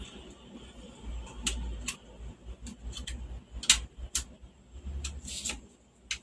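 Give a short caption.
Irregular small plastic clicks and taps, with brief rustles, as hands seat flat ribbon cables into their connectors on the small board at the edge of an LED TV panel.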